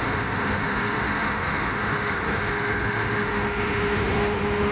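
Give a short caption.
Speedboat engine running steadily at speed, a constant hum over the rush of water and rain.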